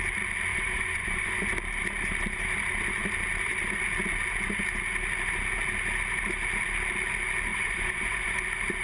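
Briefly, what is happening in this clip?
Sprint car's V8 engine running at racing speed, heard close from on board the car; loud and steady throughout.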